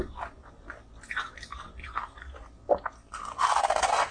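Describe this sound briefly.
Biting and chewing of frozen milky ice: a steady run of crisp crunches.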